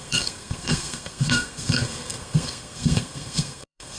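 Metal spoon stirring toasted sesame seeds and honey in a cut-glass bowl: a string of faint, irregular clinks of the spoon against the glass, some ringing briefly.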